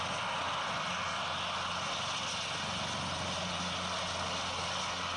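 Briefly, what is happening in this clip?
Airbus H225M Super Cougar helicopter running with its main rotor turning: its twin turboshaft engines give a steady whine over a constant rush of rotor and engine noise.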